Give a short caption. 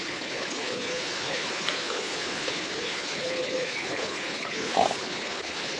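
Steady rush of flowing river water, with a few faint clicks and rustles from a perch being unhooked in a landing net.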